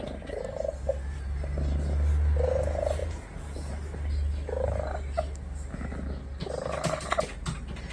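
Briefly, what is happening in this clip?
Young ginger cat purring.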